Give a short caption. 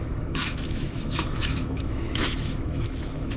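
Fingers handling raw fish fillets on a foam plate, turning and pressing them in seasoning: soft, irregular rubbing and scraping sounds several times over a steady low hum.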